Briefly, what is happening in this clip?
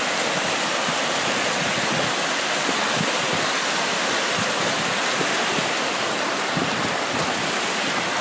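Steady rushing of a waterfall and creek, an even hiss of falling and flowing water.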